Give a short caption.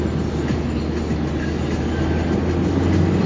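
Steady low rumble of a car's engine and road noise heard from inside the cabin, moving slowly in dense traffic with motorcycles alongside.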